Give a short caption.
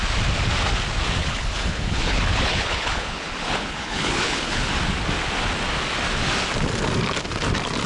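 Thin plastic silage-cover film rustling and crackling as it is pulled and blown about, with wind buffeting the microphone.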